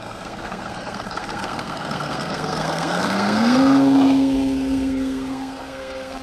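Radio-controlled Laird Super Solution model biplane's motor and propeller throttling up for takeoff. The pitch rises for about a second and a half, then holds steady and fades as the plane runs away down the strip.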